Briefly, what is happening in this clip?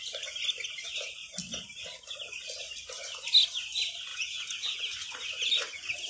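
A large flock of six-day-old broiler chicks peeping all together: a dense, unbroken chorus of high-pitched cheeps.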